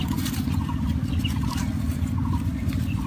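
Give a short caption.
Water hyacinth leaves rustling and swishing as someone wades and pushes through them.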